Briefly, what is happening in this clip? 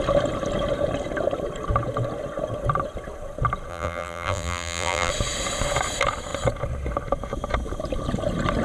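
Scuba diver breathing through a regulator underwater.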